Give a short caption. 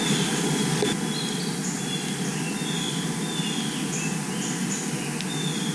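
A songbird sings a long series of short, falling whistled notes, repeated in twos and threes.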